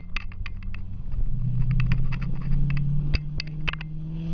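Land Rover Discovery 1 V8 engine running at low revs, heard from inside the cabin, as the truck creeps through river water; its note dips about a second in and then settles. Many sharp clicks and scrapes come over the engine hum throughout.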